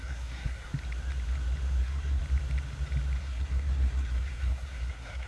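Wind buffeting the microphone of a pole-held action camera during a tandem paraglider flight: an uneven low rumble that rises and falls.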